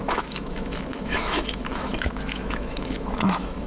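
Close-up eating sounds of a person biting and chewing a whole marinated prawn held at the mouth: a quick run of small wet clicks and crackles.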